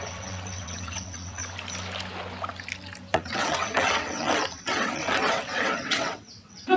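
A ladle stirring a thick liquid in a metal pot, with irregular sloshing and scraping, louder in the second half. It stops briefly about six and a half seconds in.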